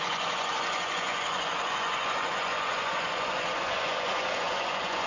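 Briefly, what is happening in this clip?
Large-scale model freight train running along its track, a steady mechanical running rumble from the locomotive and the rolling cars.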